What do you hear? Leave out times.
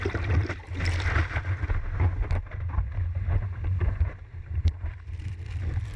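Sea water splashing and sloshing around an action camera held at the surface as a rider paddles a board through the surf, with a heavy low rumble of water and wind buffeting the camera housing. The sound turns muffled when the camera dips under the water.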